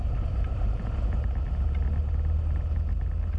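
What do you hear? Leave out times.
Cessna 172P's four-cylinder Lycoming engine and propeller running at low taxi power, a loud steady low drone.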